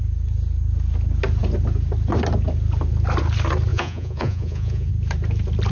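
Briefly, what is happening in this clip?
Small boat's engine idling with a steady low pulsing hum, while a gill net is hauled in over the metal gunwale: several sharp knocks against the hull and water splashing and dripping off the net.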